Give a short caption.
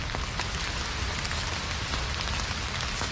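Steady rain falling: an even hiss with many small drop ticks, over a low steady rumble.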